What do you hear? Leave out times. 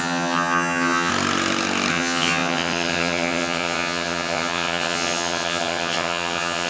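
Qatar Airways Boeing 787 jet engines during a landing. A pitched engine hum and rushing noise come first.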